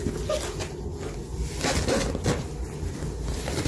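Close handling noise of a puppy being held against a person: soft rustling, with a few short clicks about halfway through.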